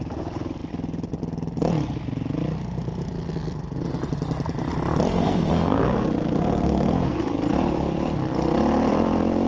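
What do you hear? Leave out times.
Yamaha YZ450F single-cylinder four-stroke dirt bike engine revving up and down as the bike is ridden around a dirt track, heard from a handlebar-mounted camera, with rattling from the bike and wind noise throughout.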